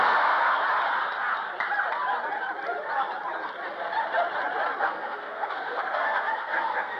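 Studio audience laughing at a joke on an old radio broadcast recording. The laughter starts all at once, is loudest at first, and carries on for several seconds until the dialogue resumes.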